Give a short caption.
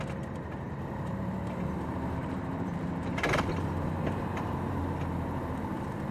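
Detroit Diesel Series 60 diesel engine of a 2002 MCI D4000 coach running, heard from the back of the cabin, with a steady whine. It pulls harder for the first part.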